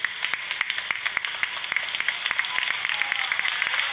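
A small crowd clapping: many sharp, irregular claps over a light hiss.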